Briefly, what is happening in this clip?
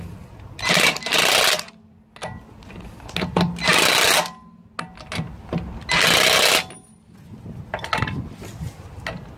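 Cordless impact wrench hammering on the wheel nuts in four short bursts, with light clicks between them as the socket is moved from nut to nut: the refitted wheel's nuts being run down tight.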